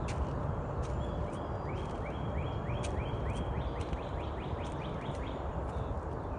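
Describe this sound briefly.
Songbirds chirping.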